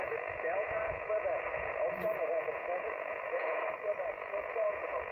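A distant amateur station's voice coming over a portable transceiver's speaker: thin, narrow-band speech half-buried in steady radio hiss, which cuts off abruptly as the transmission ends.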